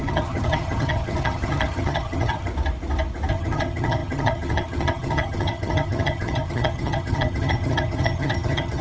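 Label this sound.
boat engine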